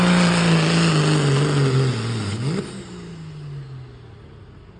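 Diesel pickup truck engine under pulling load, its revs falling steadily over about three seconds as it comes off the throttle. It blips up once briefly, then fades away.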